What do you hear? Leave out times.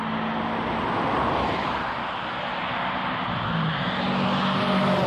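Subaru car passing at speed.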